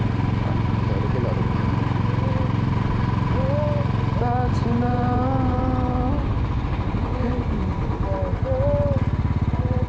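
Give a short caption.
Motorcycle engine running steadily at cruising speed, heard from the bike, with an unbroken low engine note.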